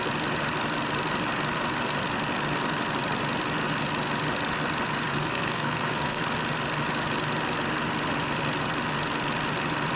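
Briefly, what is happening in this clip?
Steady, unchanging hiss with a faint hum: the background noise of an old film soundtrack.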